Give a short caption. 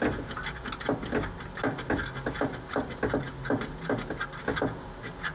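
Irregular clicks and light metallic knocks from hand work on a VW T2 bus's gas pedal assembly in the footwell, coming in uneven clusters.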